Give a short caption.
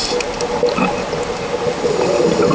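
Scuba regulator breathing heard underwater.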